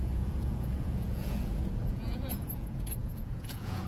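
Inside a moving Suzuki car: steady low rumble of the engine and tyres on the road, with a few light clicks or rattles in the second half.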